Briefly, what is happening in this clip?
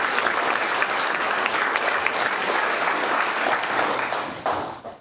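An audience applauding.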